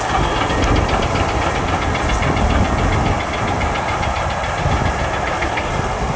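Diesel engine of an aircraft tow tractor running steadily under load as it tows an airliner.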